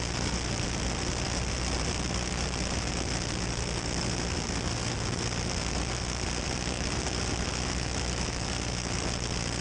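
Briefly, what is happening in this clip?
Dirt-track racing kart's engine running at speed, its pitch holding fairly steady, heard from an onboard camera with a constant rush of wind and track noise over it.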